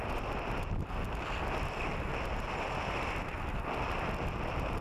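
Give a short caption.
Wind buffeting the camera's microphone: a loud, unsteady rumble with hiss, without distinct knocks.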